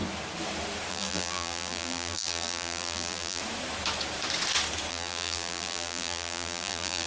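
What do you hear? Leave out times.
Hands handling and folding leather pieces on a paper-covered worktable: faint, scattered taps, clicks and rustles.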